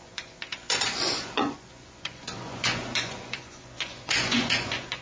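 Writing on a lecture-hall board: irregular sharp taps and short scratchy strokes as letters are written.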